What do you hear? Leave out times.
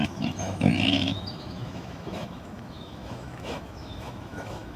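Wild boar grunting and sniffing as it roots for food on the ground.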